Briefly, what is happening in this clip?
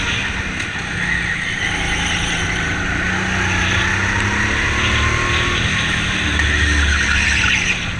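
Kart engine heard from the onboard camera, its revs rising and falling repeatedly through the corners.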